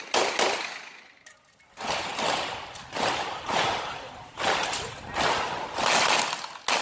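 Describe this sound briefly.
Pistol shots fired in quick pairs and short strings during an IPSC handgun stage, each shot sharp and echoing.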